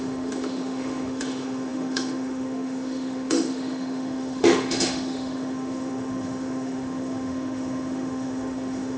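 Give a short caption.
Steady electric hum of an induction cooktop running, broken by a few sharp knocks of metal pots and utensils.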